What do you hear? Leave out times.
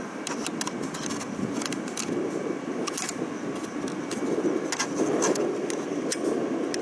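Electric locomotive, a MÁV V43 'Szili', rolling slowly into the station.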